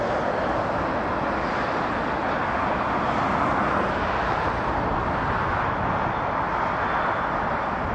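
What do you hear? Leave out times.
Steady traffic noise from lorries and cars on a dual carriageway.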